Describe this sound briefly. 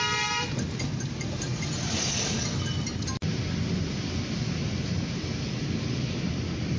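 Steady low rumble of a car's engine and tyres heard from inside the moving car.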